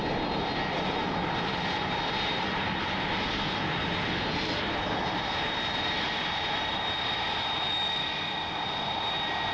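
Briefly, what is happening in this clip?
Airbus A330-300 airliner taxiing, its twin jet engines running at low taxi power: a steady jet rush with a high whine over it.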